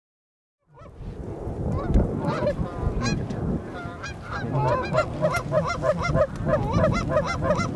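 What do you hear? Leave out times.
Canada geese honking.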